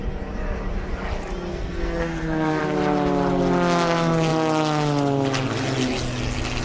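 Two piston-engined aerobatic planes, an Extra 330 and an MX-2, making a low pass. The propeller and engine drone grows loudest about four to five seconds in and falls steadily in pitch as they go by.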